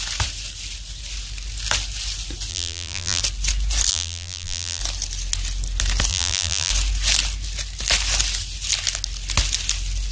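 Dry dead fern fronds and brittle stalks crackling and rustling as a hand parts them and picks young fern fiddleheads close to the microphone, with many irregular sharp crackles.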